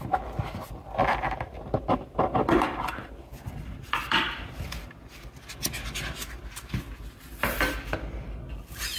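A metal tin case of nail clippers being opened and handled and a clipper lifted out of its foam insert: light rubbing and scraping with a few sharp clicks, the loudest about two and a half and four seconds in.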